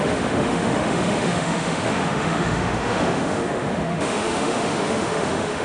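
Vintage Milan tram rolling along street rails, a steady loud rumble mixed with city traffic noise; the sound changes abruptly about three and a half seconds in.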